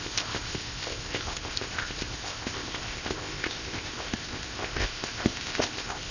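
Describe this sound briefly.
Steady rain falling on a wet, leaf-strewn asphalt road.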